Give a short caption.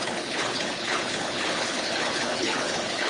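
SF1 sheet feeder, accumulator and folder running on a BH 1000 mail inserter: continuous rapid clicking and clacking of the paper-handling mechanisms.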